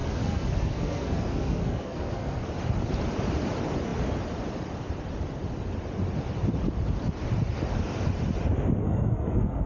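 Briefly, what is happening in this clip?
Wind buffeting the microphone in gusts over the steady wash of surf breaking on a sandy beach.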